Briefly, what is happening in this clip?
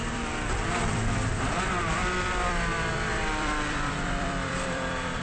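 Datsun 240Z race car's straight-six engine heard from inside the cockpit.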